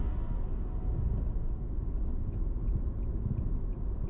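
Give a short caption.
Car driving along city streets: a steady low rumble of road and wind noise.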